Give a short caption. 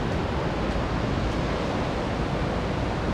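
Loud, steady rush of fast-flowing Himalayan river water, the Dhauliganga and Alaknanda tumbling over boulders where they meet.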